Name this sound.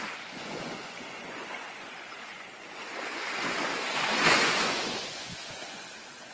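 ocean waves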